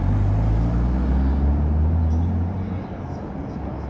friedelstraße: hobrechtbrücke - public viewing
WM world championship 2010. people watching tv in the streets. germany wins 4:1 over england.
Berlin, Germany, 27 June